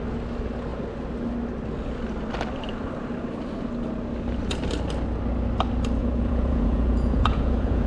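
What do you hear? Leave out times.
City street noise.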